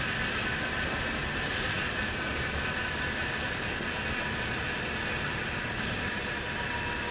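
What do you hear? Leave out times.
Motorbike riding over a cobblestone road: its engine runs steadily under a dense rumble of road and wind noise.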